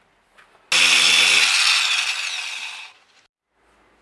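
A small handheld power tool working the edge of a 3D-printed plastic part. It starts abruptly about a second in with a steady whine and a hiss, then fades and stops after about two seconds.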